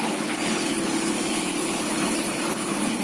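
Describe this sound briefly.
Isuzu Panther's four-cylinder diesel engine running steadily under load as it climbs a steep hill, heard from inside the cabin.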